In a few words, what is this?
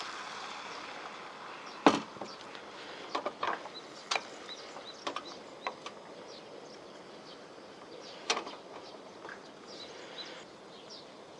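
frying egg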